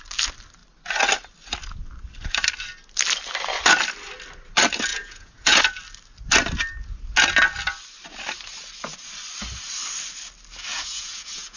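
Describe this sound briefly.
Steel shovel blade digging into stony, gravelly soil.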